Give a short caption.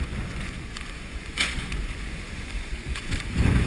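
Strong hurricane wind gusts buffeting the camera microphone.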